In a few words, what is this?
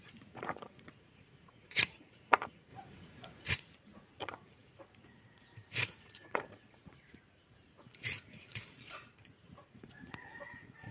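vegetable cutting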